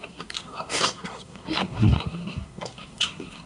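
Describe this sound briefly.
Close-miked eating sounds: a man biting and chewing boiled vegetables and rice, with many irregular crunches and wet mouth clicks.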